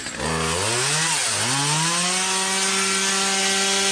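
Two-stroke gas chainsaw engine catching and running. Its pitch rises, dips briefly about one and a half seconds in, then climbs and holds at a steady high speed.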